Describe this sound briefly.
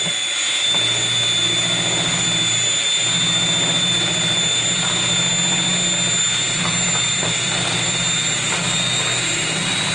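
Electric hand mixer running steadily, its beaters whisking a thin milk mixture in a tall plastic cup: a loud high motor whine that creeps slightly upward.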